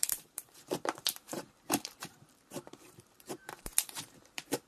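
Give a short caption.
Thick white slime being pressed, pinched and stretched by hand, giving a stream of irregular sticky clicks and crackles.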